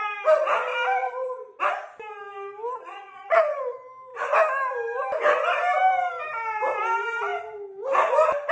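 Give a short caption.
Siberian huskies howling in a long string of wavering calls that rise and fall in pitch, with short breaks between them.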